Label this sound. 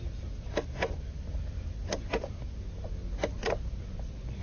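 button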